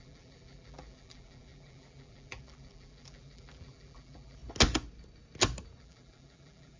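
Mechanical clicks from a 1980 Sony TC-K45M cassette deck over a steady low hum: a few light clicks, then two loud double clacks a little under a second apart.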